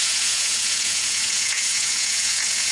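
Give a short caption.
Scarlet snapper fillets, just laid into a pan of hot olive oil, sizzling loudly and steadily.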